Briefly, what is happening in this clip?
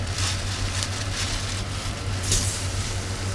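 Chika (Japanese surf smelt) deep-frying unbattered in hot oil: a steady sizzle with scattered sharp crackling pops, over a steady low hum.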